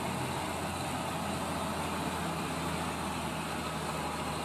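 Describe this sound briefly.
Old Mitsubishi Fuso diesel truck engine labouring as the loaded truck climbs a steep grade, its note swelling and easing as it comes up and passes.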